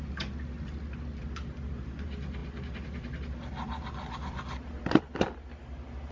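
Toothbrush scrubbing teeth, faint scratchy strokes over a steady low hum, with two sharp knocks a little past four and a half seconds in.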